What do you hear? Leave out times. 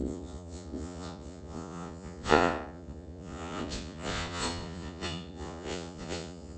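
Kitchen knife cutting slices from a piece of bresaola on a wooden cutting board, the blade tapping and knocking against the board.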